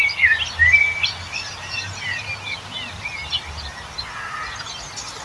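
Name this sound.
bird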